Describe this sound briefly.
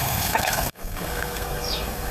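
A metal spoon stirring, scraping and clinking in a steel pot of kadhi as fried pakoras are mixed in.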